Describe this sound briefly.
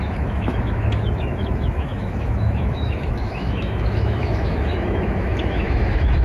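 Wind buffeting the microphone in an uneven low rumble over a steady outdoor hiss.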